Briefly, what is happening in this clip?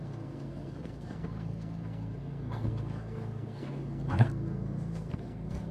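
A steady low hum with a few faint, light knocks as the bare engine block and loose gasket are handled on the bench.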